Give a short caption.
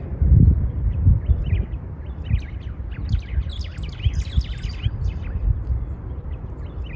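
Birds chirping and calling, many short high chirps scattered throughout, over a faint low rumble.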